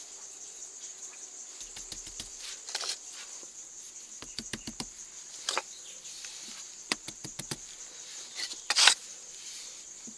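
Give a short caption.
Steady high-pitched insect drone.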